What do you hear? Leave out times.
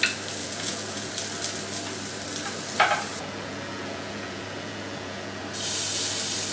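Chopped onions sizzling in mustard oil in a frying pan, stirred with a spatula, with small utensil clicks and two sharper knocks against the pan.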